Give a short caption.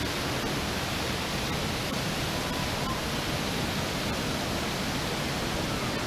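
Waterfall pouring close by into its plunge pool in a rock gorge: a loud, steady rush of falling water.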